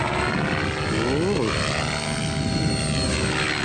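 Align T-REX 700E electric RC helicopter flying, with the rotor and the electric motor and gear drivetrain whining steadily. The pitch sweeps up and down as it manoeuvres. The drivetrain gears are under test.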